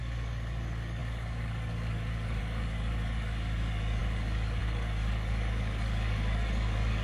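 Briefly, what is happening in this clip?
Bulldozer's diesel engine running steadily with a low, even note.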